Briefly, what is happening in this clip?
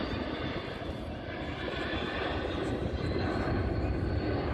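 Jet noise from a C-17 Globemaster III's four turbofan engines as it flies past.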